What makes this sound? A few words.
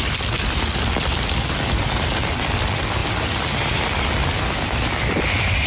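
water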